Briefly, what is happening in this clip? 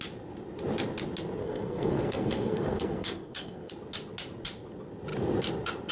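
Hand hammer forging hot leaf-spring steel on a cylindrical post anvil.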